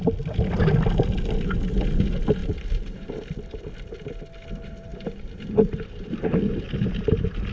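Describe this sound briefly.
Muffled underwater noise picked up by a camera during a freedive: a low water rush with scattered clicks and knocks.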